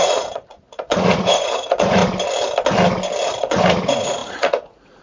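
Honda HHH25 hedge trimmer's small four-stroke engine pull-started on full choke. It catches, breaks off briefly about half a second in, then runs for about four seconds and cuts out abruptly near the end.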